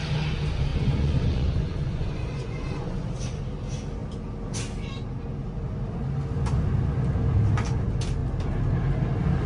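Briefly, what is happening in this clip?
Diesel engine of a Hino R260 bus running under way, a steady low drone that swells and eases with a few short clicks and rattles.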